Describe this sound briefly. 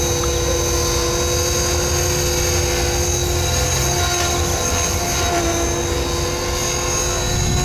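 Electric radio-controlled helicopter, an Align T-Rex 450 Pro, flying aerobatics overhead: a steady high motor and gear whine over rotor-blade noise.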